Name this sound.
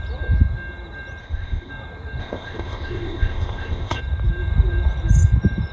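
crossing bell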